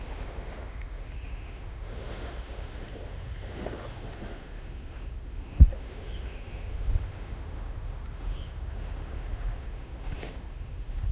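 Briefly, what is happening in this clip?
Steady low rumble of wind on the microphone, broken by three dull knocks.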